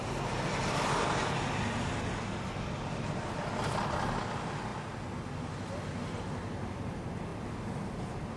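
Steady engine and road noise heard inside a moving car's cabin, with two swells of noise, one about half a second in and one about three and a half seconds in, as large trucks pass close alongside.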